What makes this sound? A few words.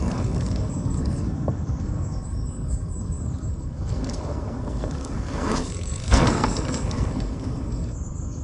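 mountain bike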